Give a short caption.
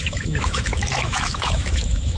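Hand digging through wet mud and shallow water: irregular squelching, sloshing and many small splashes and clicks.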